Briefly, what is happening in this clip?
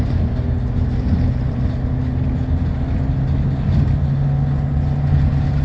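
Scania L94UB bus's rear-mounted diesel engine heard from inside the cabin while driving, with road noise. The low engine note holds steady for long stretches and steps in pitch a few times as the ZF Ecomat automatic gearbox shifts.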